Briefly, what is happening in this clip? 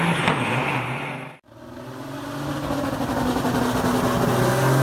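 Semi-truck diesel engines running hard under load, stacks pouring black smoke.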